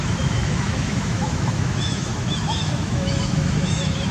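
Birds chirping in short, high, quick runs from about halfway through, over a steady low outdoor rumble.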